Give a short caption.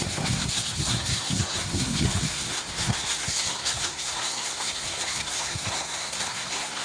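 Small garden fountain jet splashing and trickling steadily over a mound of ice crystals in a frozen pond. Low rumbles come and go several times.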